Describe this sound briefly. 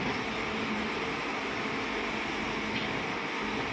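Hyundai R140LC-9 crawler excavator's diesel engine running steadily under load with its hydraulics working as it crawls down off a truck bed.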